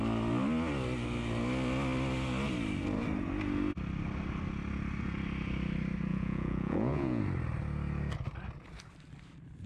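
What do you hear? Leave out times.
Dirt-bike engines revving hard, their pitch rising and falling again and again as the bikes struggle over rough ground, several running at once at times.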